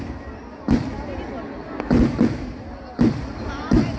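Fireworks going off in the night sky: a string of about seven sharp bangs at uneven intervals, three of them close together about halfway through.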